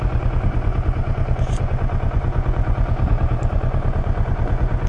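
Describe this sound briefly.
Kawasaki Versys 650's parallel-twin engine idling steadily.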